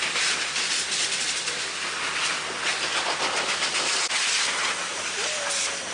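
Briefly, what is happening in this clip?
Pet grooming dryer blowing a loud, steady rush of air through a hose onto a wet dog's coat, with a rapid flutter as the nozzle works through the fur.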